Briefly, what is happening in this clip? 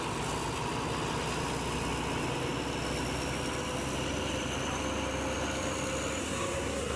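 Diesel locomotive passing close alongside on the next track, its engine running loud.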